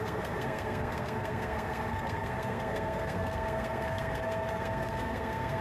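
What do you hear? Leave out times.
Steady running noise in the cab of an FS E.656 electric locomotive moving at speed, with a whine of several held tones over it, one of which rises slightly in pitch.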